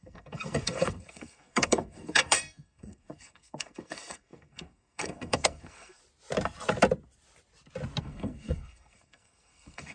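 Irregular knocks, clatter and rustling of things being handled and moved about inside a small van, with short pauses between.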